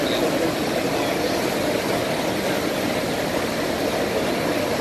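Steady rushing noise of an aircraft carrier's wake churning white water behind the stern at high speed.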